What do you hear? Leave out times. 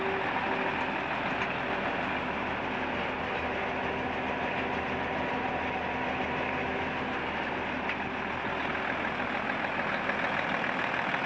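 1997 International 8200 truck's diesel engine idling steadily.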